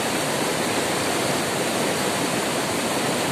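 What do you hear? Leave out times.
River rapids: white water rushing and churning over rocks, a steady, unbroken rush of water.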